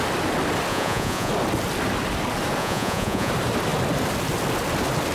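Water rushing along the hull of a J80 sailboat moving fast through choppy sea, mixed with wind buffeting the microphone: a steady, loud rush.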